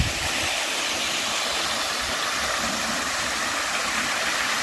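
Steady rush of water spilling through the gates of a concrete sluice dam, an even hiss with no change.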